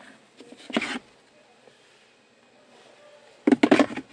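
Hard plastic interior trim being handled: a single knock about a second in, then a quick run of clicks and knocks near the end.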